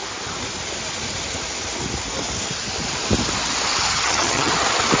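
Small waterfall splashing over rocks into a pond, a steady rush of water that grows a little louder toward the end, with a few brief low thumps.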